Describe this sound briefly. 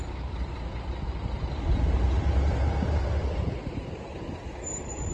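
City buses' diesel engines running as they pull away and drive past.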